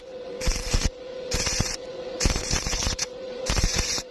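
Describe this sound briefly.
Stick (arc) welding on thin galvanized square tube.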